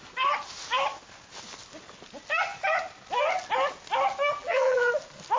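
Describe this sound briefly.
Hunting dog barking repeatedly as it runs a rabbit's trail.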